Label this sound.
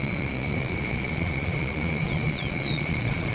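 insects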